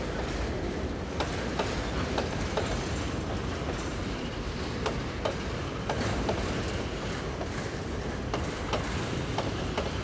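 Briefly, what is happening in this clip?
Empty freight boxcars rolling past close by: a steady rumble of steel wheels on rail, broken by irregular clicks and clanks as the wheels cross rail joints.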